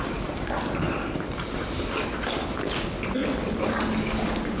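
Close-miked eating sounds of two people eating pasta: wet chewing and soft mouth smacks, with scattered light clicks of forks in ceramic bowls.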